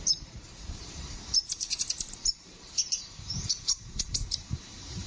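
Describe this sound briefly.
Male sunbird singing a fast, continuous run of short, sharp, high chirps and trills.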